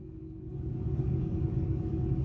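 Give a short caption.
Jet airliner engines heard from inside the cabin: a steady hum over a low rumble.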